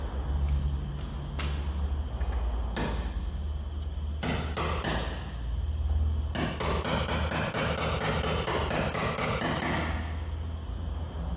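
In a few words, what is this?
hammer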